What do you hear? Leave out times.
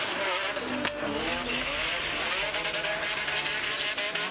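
Drift cars in a tandem run, engines revving up and down over and over as they slide through the corners, with tyre squeal.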